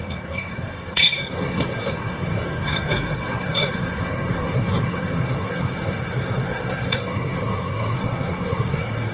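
Steel welding rod tapped against a steel workpiece: a few light metallic clinks, the loudest about a second in, over a steady low hum.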